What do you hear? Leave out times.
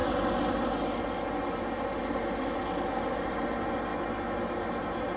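Industrial Brownhoist railroad wrecking crane's engine and machinery running steadily, heard inside its machinery house.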